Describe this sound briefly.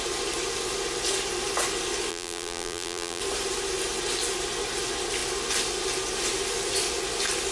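Chopped smoked bacon sizzling as it starts to render its fat in a pot over medium-high heat, with a spoon stirring and scraping through the pieces and scattered sharp pops and clicks. A steady hum from the induction cooktop runs underneath.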